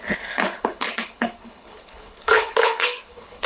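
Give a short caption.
Plastic pop tube being pulled and bent, its ridged segments snapping open and shut in quick clicks and pops.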